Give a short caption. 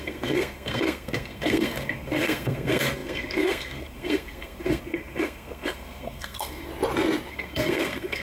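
A person chewing mouthfuls of Cocoa Puffs cereal in milk close to the microphone: many small crunches in quick succession, with the occasional clink of a metal spoon against the bowl.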